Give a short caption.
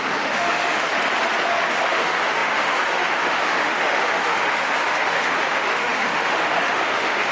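A large congregation applauding in a church.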